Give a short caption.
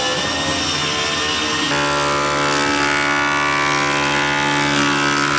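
Thickness planer running with a steady multi-toned whine, its pitch shifting as boards feed through.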